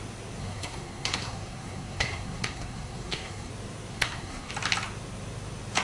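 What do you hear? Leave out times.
Typing on a computer keyboard: irregular runs of keystroke clicks with short pauses between, over a steady low hum.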